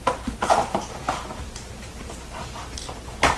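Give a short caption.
A puppy eating kibble from an Aikiou plastic puzzle bowl, nosing the sliding and spinning compartments.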